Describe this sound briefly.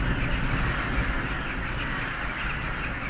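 A large flock of crows cawing together in a dense, continuous chorus of overlapping calls.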